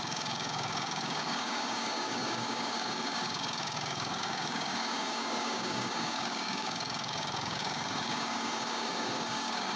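End mill turning in a CNC milling machine spindle and cutting a counterbore into a metal workpiece: a steady machining noise with a constant high tone running through it.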